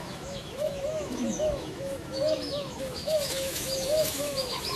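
Birds calling: a steady run of short rising-and-falling notes, several a second, with fainter high chirps joining about halfway through.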